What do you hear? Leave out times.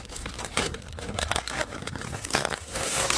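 Plastic bag crinkling and rustling as soft plastic fishing lures are pulled out of it.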